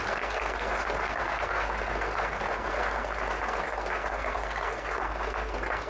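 Audience applauding: dense, steady clapping from many hands that eases slightly near the end.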